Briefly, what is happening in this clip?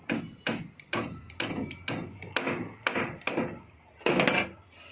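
Hammer blows on the wooden formwork boards around a concrete lintel.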